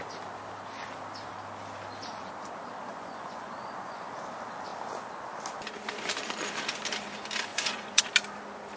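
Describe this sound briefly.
Steady faint outdoor background hiss.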